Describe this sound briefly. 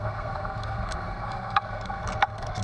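Trek Stache 9 hardtail mountain bike on 29-plus tyres riding over a rough, rocky trail: tyres crunching over gravel and rock, and the bike rattling, with many sharp knocks.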